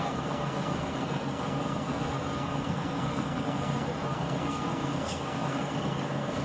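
A New York City subway train standing still at a station, heard from inside the front car: a steady, even hum of its idling on-board equipment, with a couple of constant tones.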